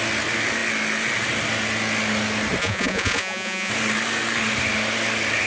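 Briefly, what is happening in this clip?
Vacuum cleaner running steadily: a motor hum under a loud rush of air.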